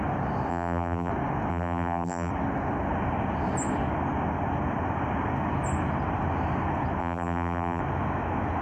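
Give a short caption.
Steady hum of distant freeway traffic, with a few short, high chirps scattered through it.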